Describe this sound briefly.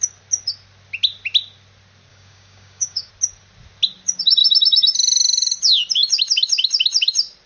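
Goldfinch hybrid (mixto) singing: scattered short, sharp chirps and twitters.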